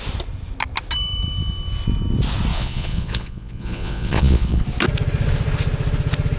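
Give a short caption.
A few clicks.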